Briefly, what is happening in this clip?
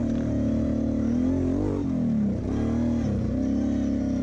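Kawasaki KFX sport quad's engine running under way, its pitch rising and falling over and over as the throttle is opened and closed.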